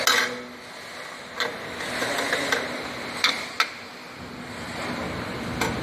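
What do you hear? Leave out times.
Stainless-steel inner measuring cups of a volumetric cup filler being taken out and fitted back into the cup disc: scattered sharp metal clinks and knocks over a steady background noise.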